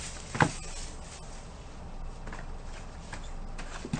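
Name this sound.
handling noise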